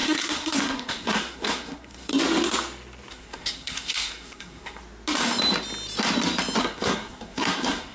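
Instant Pot lid being fitted and twisted onto the pot, rattling and clicking as it fails to seat. Two runs of quick clicks and knocks, with a pause of about two seconds between them.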